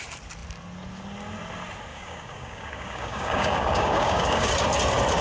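A car engine rising in pitch as it comes closer. From about three seconds in there is a loud rush of tyres sliding and spraying gravel under the running engine, as the car slides through a handbrake turn on a gravel road.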